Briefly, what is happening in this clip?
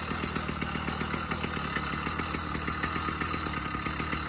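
80cc two-stroke bicycle engine kit on a Schwinn Stingray chopper, running on 32:1 premix.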